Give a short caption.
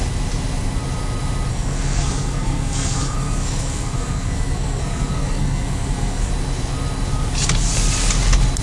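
Steady low rumble of a fire ladder truck's diesel engine and traffic, heard from inside a car, with a short beep repeating at an even pace.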